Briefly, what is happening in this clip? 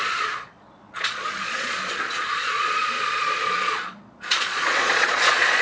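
Kid Galaxy toy fire truck's small brushed electric motor and original plastic gearbox whining as it drives, in about a dozen bursts with short stops between them. The pitch wavers up and down with the speed.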